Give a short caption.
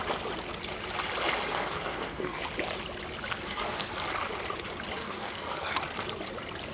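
Shallow seawater lapping and sloshing around a hand holding a European sea bass by the jaw in the water to revive it for release.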